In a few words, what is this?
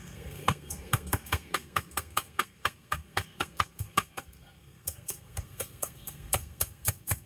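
utensil on mug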